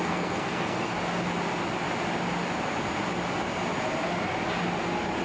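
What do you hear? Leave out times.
Adtranz M4 subway train on the Market-Frankford Line, standing with a steady hum.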